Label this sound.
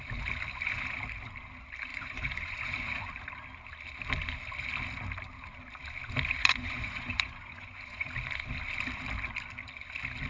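rowing boat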